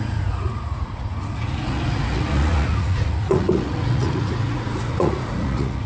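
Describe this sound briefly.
Sharp knocks of boiled eggs being set down in an aluminium pressure cooker.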